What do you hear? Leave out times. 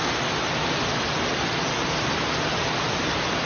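Loud, steady hiss-like rushing noise, even across low and high pitches, with no distinct events or tones.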